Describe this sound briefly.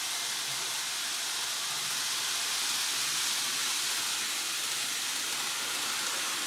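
N-gauge model trains running on the layout track: a steady rushing hiss of motors and wheels on rail.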